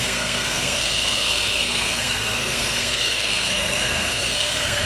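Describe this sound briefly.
Electric machine polisher with a wool pad buffing car glass to take out fine swirl scratches.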